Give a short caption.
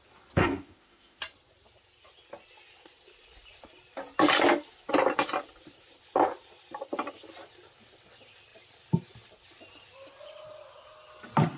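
Wooden mallet striking a steel chisel into a tree stump to carve out its hollow. A few scattered knocks come first.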